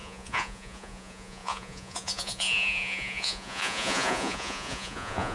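Several sharp clicks and taps, including a quick run of them about two seconds in, then a short falling tone, then soft rustling.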